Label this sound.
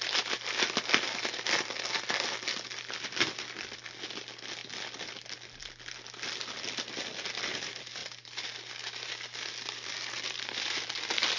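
plastic packaging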